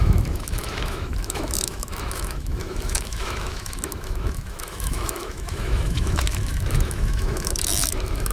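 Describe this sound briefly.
Fishing reel being cranked while a hooked carp is played in: the reel's gears whir and click, with several short hissing bursts along the way. A steady low rumble runs underneath.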